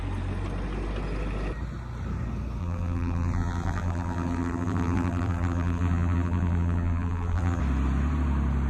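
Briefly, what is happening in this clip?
Heavy diesel engines of earthmoving machinery (a bulldozer and dump trucks) running with a low rumble.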